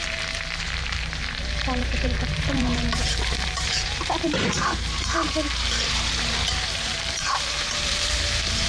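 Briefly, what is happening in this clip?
Chicken, onion and tomato sizzling in a metal wok over a wood fire while a steel ladle stirs them, scraping and clicking against the pan.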